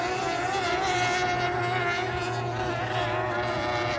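Racing powerboat engines running flat out as the boats pass, a steady high whine with slight wavers in pitch.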